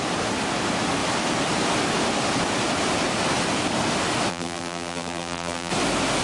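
Large waterfall pouring in several strands down a cliff into a plunge pool: a loud, steady rush of falling water.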